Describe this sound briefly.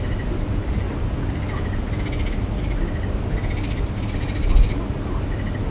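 Frogs calling.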